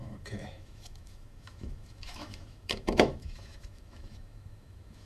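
Plastic clicks and clatter of a USB meter being handled and its USB plug pushed into a port on a plastic USB wall socket, with a couple of sharp clicks a little past halfway.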